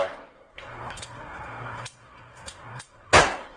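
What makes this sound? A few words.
pistol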